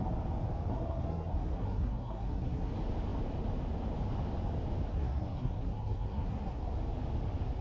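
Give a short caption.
Car driving over cobblestones: a steady, loud rumble of tyres and engine.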